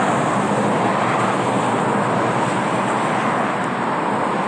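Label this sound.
vehicle horn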